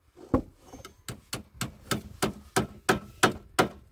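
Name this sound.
woodworking tool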